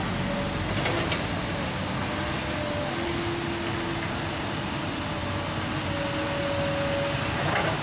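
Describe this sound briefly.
Heavy diesel engines of a dump truck and a hydraulic excavator running steadily.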